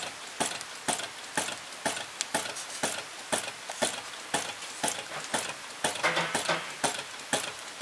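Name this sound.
model engine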